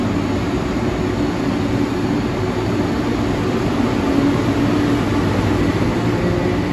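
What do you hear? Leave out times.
MTR East Rail Line electric multiple-unit train at the platform, giving a steady hum of its running equipment with a held low tone and a faint high whine.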